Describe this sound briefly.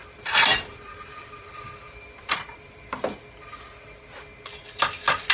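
Ratchet wrench clicking in quick runs as its handle is swung back and forth on a part clamped in a vise.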